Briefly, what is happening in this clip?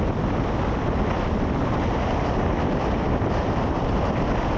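Steady wind and road noise from a car driving at speed on a highway, with wind buffeting the microphone.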